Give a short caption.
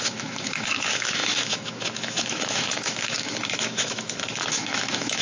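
Paper and plastic crinkling and tearing as a small piece of sticker is torn off to serve as a balance weight.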